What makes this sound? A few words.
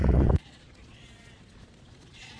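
sheep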